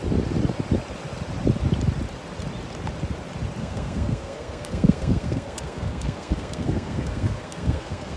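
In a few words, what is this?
wind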